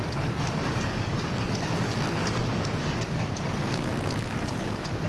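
CSX diesel freight train on a steel girder bridge: a steady low rumble under an even rushing noise, with a faint regular ticking about three times a second.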